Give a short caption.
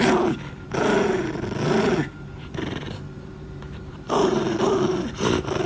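A white puppy growling in repeated short bouts with a plush toy in its mouth, possessive growling over the toy. The growls come in runs.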